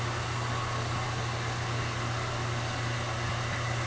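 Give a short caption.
A steady, unchanging electrical or machine hum with even hiss, with four faint clicks scattered through it.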